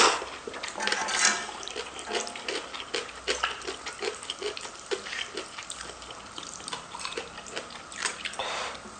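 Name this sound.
slurping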